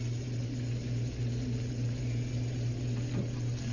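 A steady low mechanical drone from the kitchen, over the hiss of a ribeye steak searing in a hot cast-iron grill pan. Near the end comes a light clink as metal tongs take hold of the steak.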